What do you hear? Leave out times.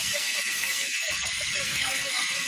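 A loud steady hiss, with a woman's voice speaking faintly underneath it.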